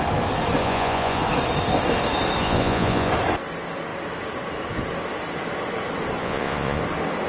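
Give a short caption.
Container freight wagons rolling past with wheels clattering on the rails and a steady whine over the rumble.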